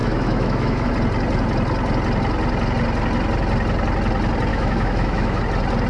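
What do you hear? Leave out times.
Case 830 tractor engine running at a steady speed, heard from the driver's seat as the tractor drives along.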